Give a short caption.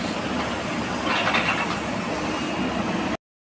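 Diesel engine of a JCB 4DX backhoe loader running steadily, mixed with a heavy truck's engine.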